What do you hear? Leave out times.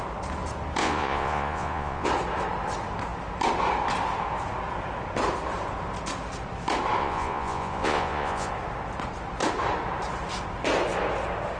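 Tennis rally.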